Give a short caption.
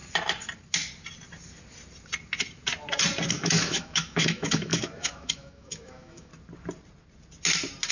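Light-fixture hardware being handled: irregular clicks, rattles and knocks.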